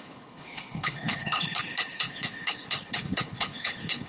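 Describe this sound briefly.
Wind chimes ringing with a few sustained tones.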